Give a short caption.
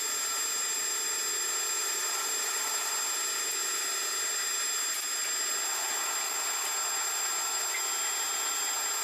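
Metal lathe running at steady speed, with a steady high gear whine of several tones over the noise of the spindle and drive, while a round form tool is plunged into the spinning steel workpiece.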